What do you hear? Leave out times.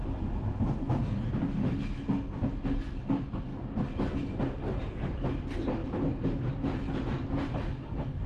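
Passenger train coach rolling along the track: a steady low rumble with scattered wheel clicks.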